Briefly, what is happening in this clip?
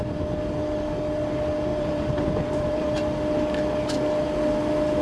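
A 4-CEP slam-door electric multiple unit running slowly along the track, heard from an open coach window: a steady droning hum over the rumble of the wheels.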